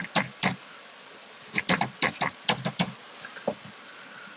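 Computer keyboard being typed on: a quick burst of about five keystrokes at the start, then a faster run of about a dozen keystrokes from about two to three seconds in.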